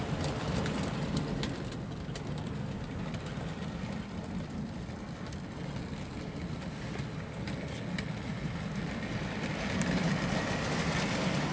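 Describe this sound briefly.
Model trains running on a model railway layout: the motors whir and the wheels click over the rail joints in a steady run.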